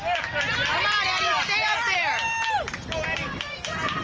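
Spectators shouting encouragement to runners going past, several high voices overlapping for the first three seconds or so, with the runners' footsteps on the dirt trail.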